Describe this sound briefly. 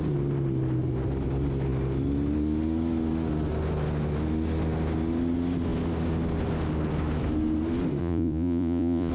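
Suzuki LT-R450 quad's single-cylinder four-stroke engine under way on a trail, revving up and easing off over and over as it is ridden.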